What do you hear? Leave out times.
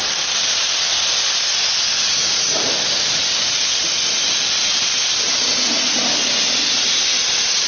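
Compressed-air paint spray gun spraying paint in one long, steady hiss, starting abruptly as the trigger is pulled.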